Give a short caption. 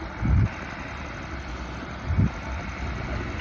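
Heavy earthmoving vehicles, dump trucks and a backhoe loader, running as a steady engine rumble.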